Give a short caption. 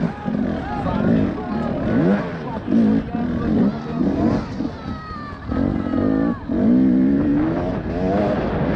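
Enduro dirt bike engine revving hard under load.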